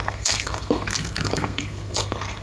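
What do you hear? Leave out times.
Close-miked chewing of a fried tilapia meal with rice: many sharp crunches and wet mouth clicks at an irregular pace, with a few longer noisier chewing stretches.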